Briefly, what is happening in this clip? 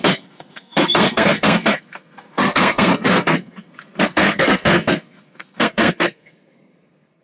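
Steel wheels of an empty freight train of gravel hopper cars clacking over the track.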